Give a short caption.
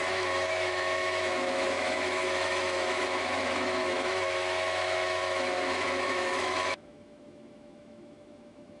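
Belt grinder running, with a knife handle being ground against its sanding belt.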